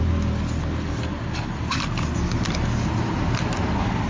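Plastic casing of a JisuLife handheld fan being handled and its hinged head folded open, giving a few sharp plastic clicks and rubbing in the middle, over a low steady hum.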